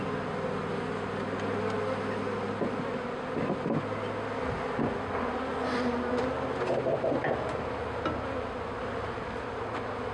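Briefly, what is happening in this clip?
Honeybees buzzing steadily in a top-bar hive, with a series of sharp wooden knocks and clicks as the wooden top bars are set down and shifted over the hive.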